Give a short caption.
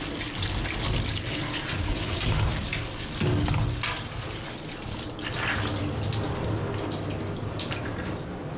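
Water running steadily, with several sharp knocks and clatters now and then.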